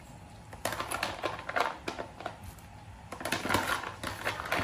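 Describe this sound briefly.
Dry fusilli pasta clattering into a pot in four or five short bursts of light rattling clicks, one handful after another.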